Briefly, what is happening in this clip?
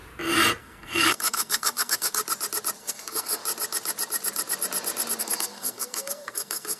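Hand file scraping across a brass hammer head clamped in a vise.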